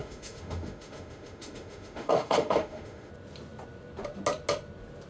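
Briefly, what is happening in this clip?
Plastic measuring cups and spoons clinking and tapping against a bread maker's pan and ingredient containers.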